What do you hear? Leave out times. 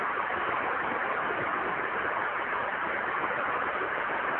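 A steady, even hiss of recording background noise, with no speech.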